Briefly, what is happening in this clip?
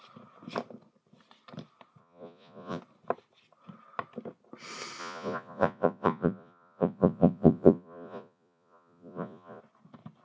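Trading cards and their packaging handled right at the microphone.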